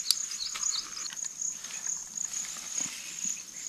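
Insects trilling steadily in a high-pitched pulsing chorus, with a few soft clicks and rustles of handling close by.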